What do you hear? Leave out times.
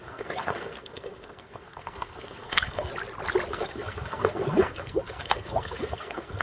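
Kayak paddle strokes in calm water.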